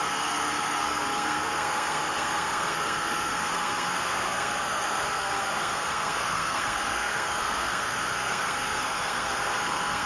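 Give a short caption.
Race motorcycle engine running hard, heard from an onboard camera, its pitch climbing and dropping repeatedly as the bike accelerates and shifts, under a loud, steady rush of wind.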